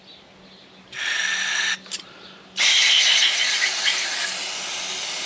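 Aerosol carburetor cleaner spraying into the jets and passages of a small-engine carburetor to flush out gum: a short burst of about a second, then a longer spray of about three and a half seconds.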